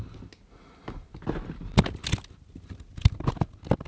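Scattered light clicks and crinkling as a plastic-sheathed electrical cable is handled and its bare wire ends are worked by hand, starting about a second in.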